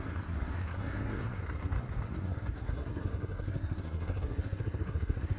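Kia 35 diesel engine running and settling into an even, rapidly pulsing idle about two and a half seconds in. It has an abnormal noise that the mechanic suspects comes from a leaking, burnt valve.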